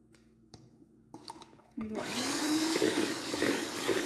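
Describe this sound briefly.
A few light knocks.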